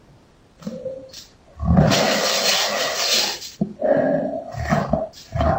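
Wordless, breathy vocal sounds and heavy exhalations from a deaf signer, close on the phone's microphone: a short one about a second in, a long one at about two seconds, and several more in the second half.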